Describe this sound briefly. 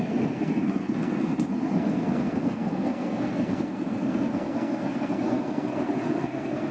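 Sawdust burner running at full fire: a loud, steady rush of its blower and flame.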